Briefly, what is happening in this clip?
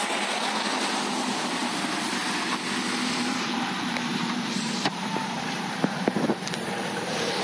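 Thunderstorm wind and rain making a loud, steady hiss.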